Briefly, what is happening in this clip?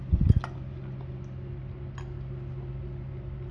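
Metal spoon and fork clinking and scraping against a ceramic bowl of noodle soup, in scattered light clicks.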